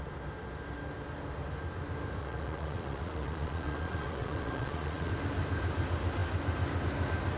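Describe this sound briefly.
Canadian Pacific GE AC4400CWM diesel-electric locomotives passing by, their engines running with a steady low drone.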